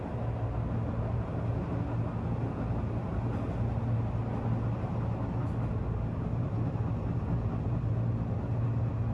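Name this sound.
train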